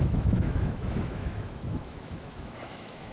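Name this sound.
wind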